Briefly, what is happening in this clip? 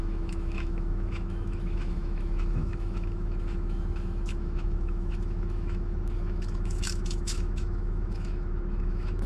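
Steady low hum of a parked car running, heard inside the cabin.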